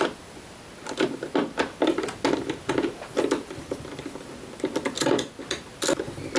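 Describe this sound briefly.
Screwdriver working screws out of the plastic frame of a Philips espresso machine: runs of quick clicking and scraping, with a few sharp plastic knocks as parts are handled.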